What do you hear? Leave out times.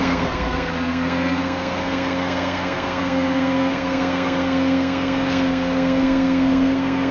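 Cat 385C LME excavator's diesel engine running steadily under working load, its note dipping briefly and recovering several times.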